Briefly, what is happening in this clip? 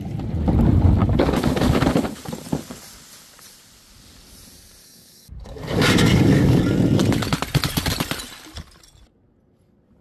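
Two long spells of crunching and crackling as plastic soda bottles are crushed on a board of nails.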